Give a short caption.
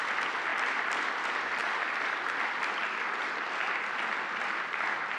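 A seated audience applauding, many hands clapping at a steady level.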